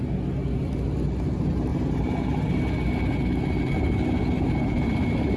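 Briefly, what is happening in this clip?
Racing car engines running at low revs, including a single-seater rolling slowly into its grid slot.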